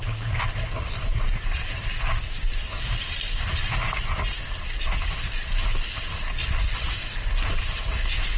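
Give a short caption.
Skis sliding through fresh snow with a steady hiss, wind rumbling low on the microphone, and scattered light knocks.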